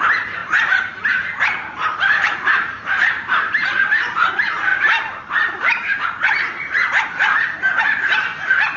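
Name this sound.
dog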